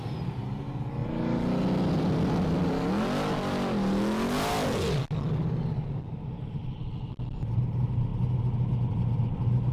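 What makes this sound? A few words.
race car engine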